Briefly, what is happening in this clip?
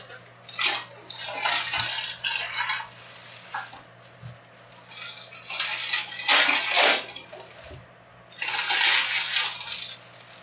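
Shiny plastic wrappers of Panini Prizm trading-card packs being torn open and crinkled, with cards handled and slid together, in irregular bursts of crackling. A faint steady hum lies underneath.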